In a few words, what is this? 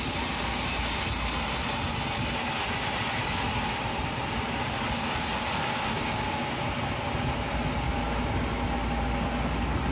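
sawmill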